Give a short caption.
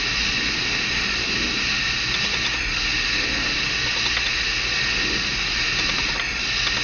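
Steady background hiss with a low hum underneath, unchanging throughout.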